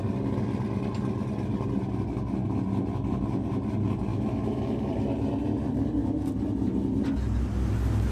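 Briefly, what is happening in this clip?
Vehicle engine running steadily.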